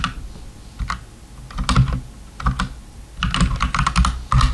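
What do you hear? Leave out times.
Typing on a computer keyboard in quick bursts of keystrokes.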